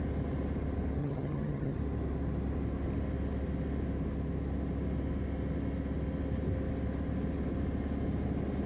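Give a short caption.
Steady road and engine noise of a moving car, heard from inside the cabin, with a constant low hum.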